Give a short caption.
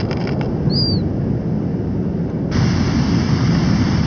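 Steady surf and wind rushing on the microphone, its loudness jumping abruptly several times.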